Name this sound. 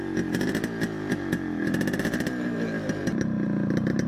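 motorcycle engine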